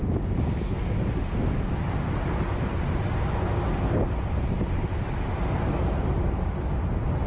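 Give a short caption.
A small passenger ferry under way: the steady low running of its engine and the rush of water, with wind buffeting the microphone.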